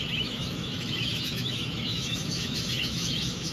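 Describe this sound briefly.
A roomful of caged budgerigars chattering and warbling, a busy, continuous twitter of many birds at once, over a low steady hum.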